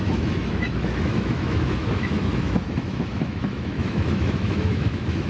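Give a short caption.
Tank cars of a freight oil train rolling past at track side, a steady noise of steel wheels running over the rails.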